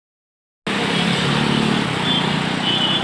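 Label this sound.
road traffic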